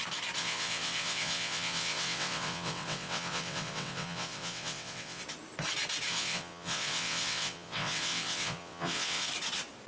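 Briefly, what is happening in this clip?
A wooden block scrubbing a slurry of coarse #120 Kongo-to grinding powder and water along a kitchen knife's blade to bring back the hazy whetstone-mark finish.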